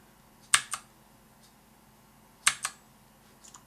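Sharp clicks from someone working a computer at a desk: a quick double click about a second in, another just before three seconds, and a fainter pair near the end.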